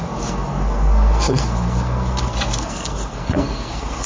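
A low, steady rumble like a motor vehicle passing, swelling about a second in and then easing, with a few light clicks of cards being handled.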